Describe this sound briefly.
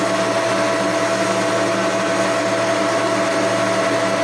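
Metal lathe running steadily while a carbide boring bar takes a pass inside a bore in 4140 steel bar. The sound is an even mechanical hum with a constant higher tone over it.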